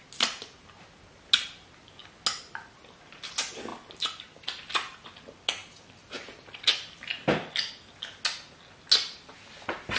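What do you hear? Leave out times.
Loud, wet lip-smacking and open-mouth chewing of fufu with peanut soup.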